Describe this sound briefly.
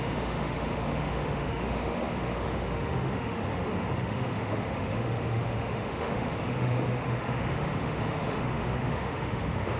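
Steady roar of traffic on a busy multi-lane highway, the low rumble of passing vehicles swelling and easing.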